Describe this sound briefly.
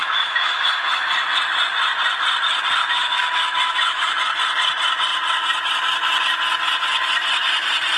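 HO scale model freight train rolling on the layout track: a steady, fast rattle of wheels and cars on the rails, with a thin motor whine that rises slowly in pitch.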